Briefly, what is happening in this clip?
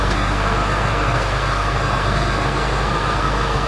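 7.3L Power Stroke V8 turbo diesel idling steadily.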